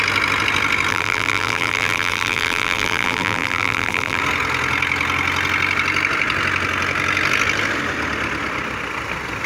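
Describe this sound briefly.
Fishing boat's open inboard engine running close by with a steady drone.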